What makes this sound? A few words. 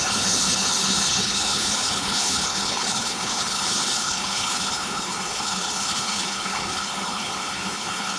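steam locomotive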